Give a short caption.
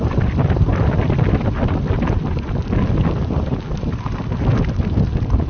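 Steady wind rush buffeting the phone's microphone from the open window of a moving car, with the car's road noise beneath it.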